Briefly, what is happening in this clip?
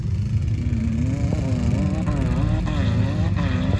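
Off-road vehicle engines running and revving, their pitch rising and falling over and over as dune vehicles climb a sand hill.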